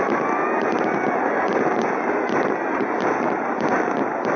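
Aerial firework shells bursting overhead in quick succession: a steady stream of sharp bangs, several a second, over a continuous noisy wash.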